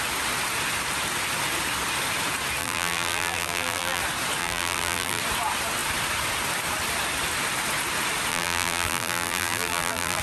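Steady rain falling on fields and standing water, a dense, even hiss that does not let up.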